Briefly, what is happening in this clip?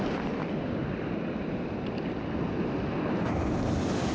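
Surf washing up over a pebble beach, with wind buffeting the microphone.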